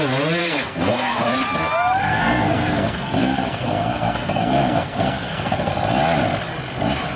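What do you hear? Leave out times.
Off-road dirt bike engines revving up and down in repeated bursts as the riders work over obstacles, with people's voices in the background.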